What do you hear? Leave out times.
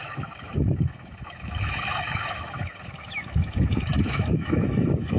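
John Deere 5050D tractor's three-cylinder diesel engine running steadily under load while pulling a seed drill. A steady higher whine sits over an uneven low rumble.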